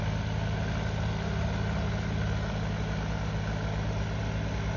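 Iseki 3510 tractor engine running steadily under load, hauling a long levelling board through flooded paddy mud on cage wheels.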